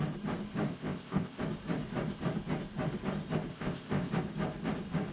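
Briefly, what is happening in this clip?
Sierra Railway No. 3, a 4-6-0 ten-wheeler steam locomotive, heard from the cab working hard up a grade: a fast, even stream of exhaust beats from the stack over steady hissing steam.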